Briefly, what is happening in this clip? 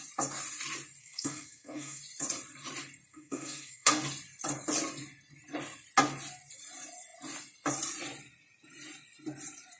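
Steel spoon stirring and scraping raw mango pieces in a steel kadhai.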